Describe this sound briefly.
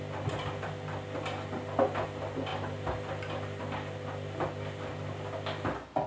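Candy front-loading washing machine tumbling its wash: a steady motor hum with irregular clicks and knocks from the load and water in the drum.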